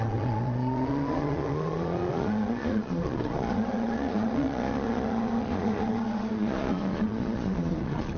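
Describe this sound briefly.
Renault Clio FA7 rally car heard on board at full attack: the engine revs hard and climbs through the gears, dropping in pitch at each shift.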